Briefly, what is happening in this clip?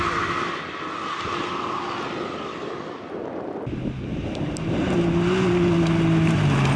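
Can-Am Maverick X3 side-by-side's turbocharged three-cylinder engine under hard acceleration.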